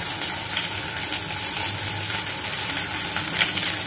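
Slurry-coated arvi-leaf pakoras sizzling as they fry in hot mustard oil in a kadhai, a steady crackling fry that grows a little louder as more pieces go into the oil.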